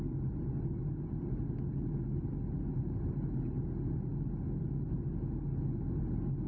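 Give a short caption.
Jet airliner cabin noise on the approach to landing: a steady low engine hum over the rushing of airflow, heard from inside the cabin.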